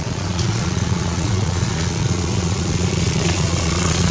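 A motor vehicle's engine running with a steady low rumble, slowly getting louder.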